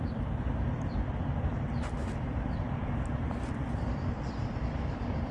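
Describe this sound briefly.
Outdoor ambience: a steady low rumble.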